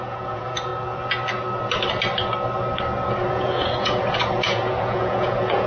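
Sharp metallic clicks and ticks of a hex key working the cap screws of an aluminium stepper-motor mount as they are done up tight, with a cluster of clicks about two seconds in and the loudest click about four and a half seconds in. A faint steady hum runs underneath.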